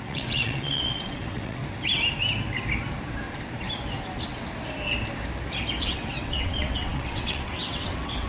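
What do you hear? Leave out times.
Small birds chirping in many short, quick, overlapping notes.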